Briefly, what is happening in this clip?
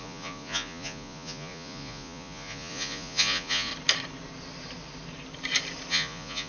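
Metal valve spring compressor tool and its adapter rings clinking and tapping against an aluminium cylinder head as they are lifted out and set over another valve: scattered light clicks.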